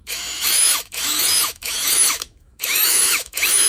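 Brushless 18 V cordless impact driver, a Chinese-made copy of the Makita 173, run free with no load in five short trigger pulls. Each burst spins up with a rising whine and winds down with a falling one, with short quiet gaps between them.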